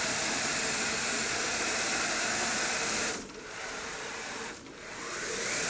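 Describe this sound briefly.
Electric wheel drive motors of a six-wheeled mining robot whining as it drives. They stop and restart several times.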